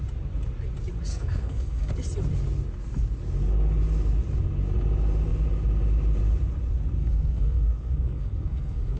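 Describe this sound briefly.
Car driving on a wet, slushy road, heard from inside the cabin: a steady low rumble of engine and tyre noise.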